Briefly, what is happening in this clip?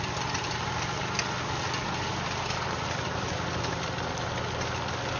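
Agricultural tricycle's small engine running steadily as its tyre rolls through coffee cherries on a drying yard, with a dense crackle of the cherries against the tyre and its tyre-cleaning scraper.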